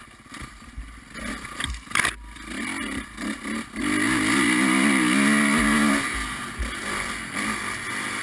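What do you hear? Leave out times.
Kawasaki dirt bike engine under hard riding, revving up and easing off again and again, its pitch climbing in several loud surges. One sharp knock sounds late on.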